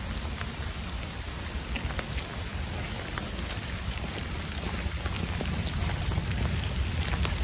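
Light rain falling, with scattered drop ticks over an even patter and a low rumble on the microphone.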